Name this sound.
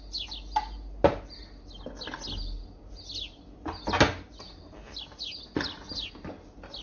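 food processor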